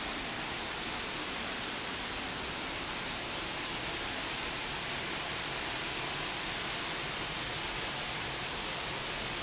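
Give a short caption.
Grand Falls of the Little Colorado River, a wide stepped waterfall of muddy floodwater, pouring over the rock ledges in a steady, unbroken rush of water noise.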